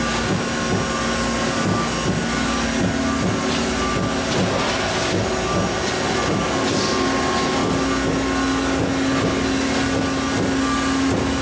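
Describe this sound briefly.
Steady mechanical hum and whir of Amada FMS sheet-metal punching cell machinery running, with a low hum and a higher whine held throughout.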